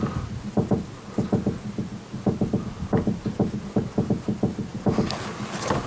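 A small paintbrush dabbing paint onto the backdrop board, its bristles poking the wall in quick, irregular soft taps, several a second. A short, scratchier brushing sound comes near the end.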